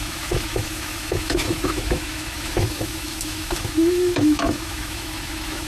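Wooden spatula stirring vegetables and sliced chicken turkey in a frying pan: irregular knocks and scrapes against the pan over a faint sizzle, with a cluster of louder knocks about four seconds in. A steady low hum runs underneath.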